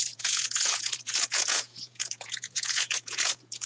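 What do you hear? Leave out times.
Foil wrapper of a hockey card pack being torn open and crinkled by hand.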